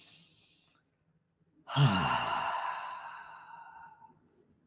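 A man taking a slow deep breath: a faint inhale, a pause of about a second, then a long sighing exhale that starts loud and fades over about two and a half seconds.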